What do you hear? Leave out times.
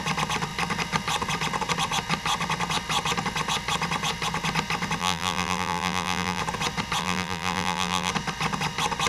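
Hitachi DK505-2 26 MB stepper-motor hard drive seeking nonstop during a seek-time benchmark: a rapid, even chatter of head-stepping clicks over a steady hum.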